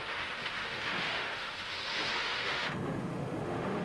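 Newsreel soundtrack effects of an advancing lava flow: a loud, steady hiss like escaping steam that cuts off about three seconds in, giving way to a lower, steady rumble.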